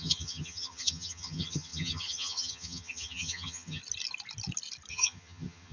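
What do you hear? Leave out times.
Water poured from a cup into a steel pot of soaked dried peas, splashing over the peas, with soft low thuds throughout.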